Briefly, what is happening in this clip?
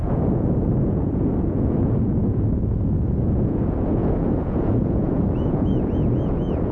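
Wind rushing over the camera microphone in paraglider flight.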